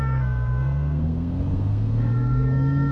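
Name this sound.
siren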